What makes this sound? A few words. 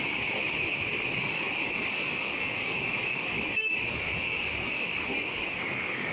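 waterfall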